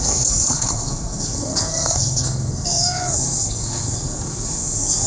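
A few light metal clicks from the latch of a plastic pet carrier's wire door being opened, followed by a kitten meowing three times, each a drawn-out high call of about half a second.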